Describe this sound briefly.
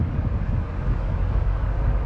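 Steady road noise of a car driving through city traffic: a low rumble of tyres and engine with some wind noise.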